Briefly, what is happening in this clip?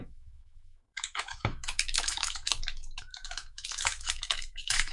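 Typing on a computer keyboard.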